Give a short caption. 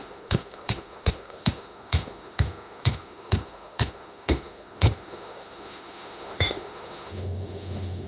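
A steel rod tent stake being hammered into the ground.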